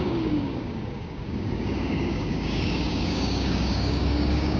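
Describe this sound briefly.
Diesel engine of a Jetbus-bodied coach pulling away.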